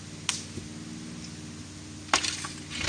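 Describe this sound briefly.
Steady low hum with a few sudden sharp noises.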